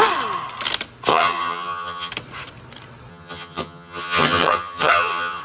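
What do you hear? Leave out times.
Handheld air-powered wrench with a socket backing out valve body bolts on a transmission: about five short bursts, each starting sharply and falling in pitch as it dies away.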